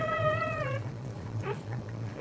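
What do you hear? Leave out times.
Newborn boxer puppy crying.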